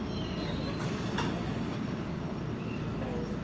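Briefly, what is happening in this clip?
Electric commuter train running, heard from inside the passenger car: a steady low rumble.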